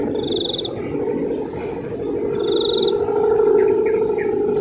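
Steady buzzing drone of a Balinese kite hummer (guangan) vibrating in the wind overhead, swelling in the middle. A short, rapid high chirp sounds twice.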